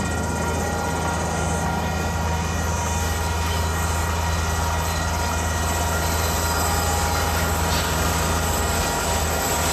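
Two DL-class diesel-electric locomotives approaching with a train, a steady low engine drone that slowly grows louder as they draw near.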